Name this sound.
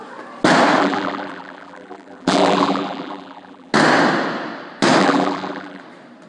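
revolver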